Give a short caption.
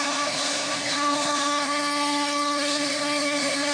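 Spindle of a large fbots fCarve CNC router running with a steady pitched whine while its bit routs grooves into a big board, the cutting noise swelling and easing slightly as the head moves.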